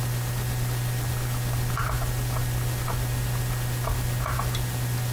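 A few light clicks and taps as a plastic model foot base and a screwdriver are handled, over a steady low hum.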